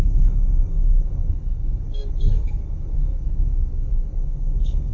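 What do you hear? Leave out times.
Road traffic heard from a moving vehicle in city traffic: a steady low rumble of engines and tyres.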